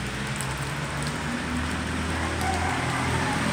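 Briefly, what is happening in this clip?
Steady hiss of light drizzle falling.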